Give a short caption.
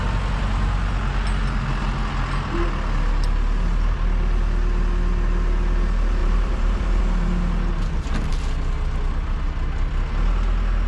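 A JLG 10/55 telehandler's diesel engine running under load, its speed rising and falling several times as the machine drives and lifts.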